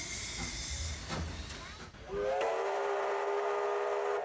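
Steam locomotive letting off a hiss of steam, then its steam whistle blows about two seconds in: one long, steady blast that slides up slightly as it starts.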